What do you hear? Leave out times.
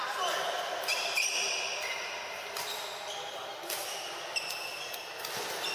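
Badminton play in a large hall: sharp racket-on-shuttlecock hits and short squeaks of shoes on the court mats, with people talking throughout.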